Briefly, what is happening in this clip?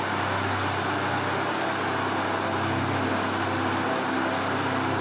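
Cruise ship under way, heard from the stern: a steady rushing of the churning wake and moving air over a low, even hum of the ship's machinery.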